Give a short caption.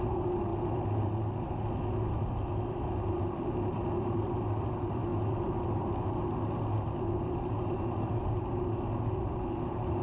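Steady road noise of car traffic passing close by on a multi-lane highway, heard from a moving bicycle on the shoulder.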